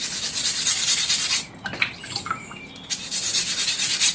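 A small rubber-backed diamond abrasive plate is scrubbed fast back and forth against the edge of a coarse corundum sharpening stone, grinding off the plate's sharp edge. It comes as two spells of quick, gritty rubbing strokes with a short pause and a few light clicks between them.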